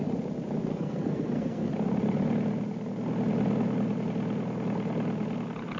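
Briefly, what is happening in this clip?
Propeller engine of a high-wing single-engine light aircraft running as it lands and taxis in. The engine note rises and falls in loudness.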